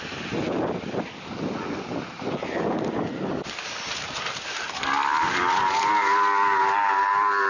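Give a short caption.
Cape buffalo bellowing in distress as lions attack it.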